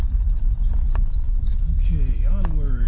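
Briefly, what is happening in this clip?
Car driving, heard from inside the cabin: steady low engine and road rumble with frequent small clicks and rattles.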